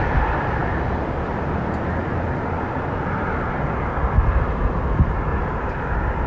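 A freight train of autorack cars rolling away into the distance, a steady rumble of wheels on rail. Wind thumps on the microphone a couple of times about four and a half seconds in.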